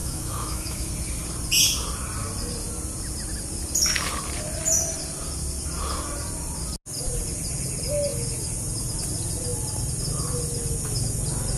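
Steady high insect chirring with a handful of short bird chirps, the loudest a little past the middle. The sound cuts out for an instant just before that loudest chirp.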